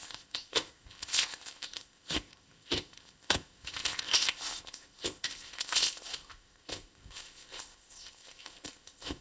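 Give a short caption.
Hands kneading, pressing, folding and stretching a large glossy slime, giving an irregular run of sticky clicks, pops and crackles with squishing between them.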